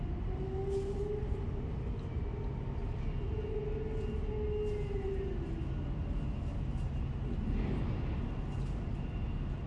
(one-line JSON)
{"title": "Oakland Harbor, CA, USA - Middle Harbor Shoreline Park", "date": "2016-01-13 16:15:00", "description": "Recorded with a pair of DPA 4060s and a Marantz PMD 661", "latitude": "37.80", "longitude": "-122.33", "altitude": "2", "timezone": "America/Los_Angeles"}